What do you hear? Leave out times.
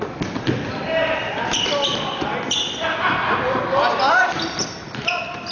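Basketball bouncing on a hardwood gym floor amid the short, high-pitched squeaks of players' sneakers, in a large gym.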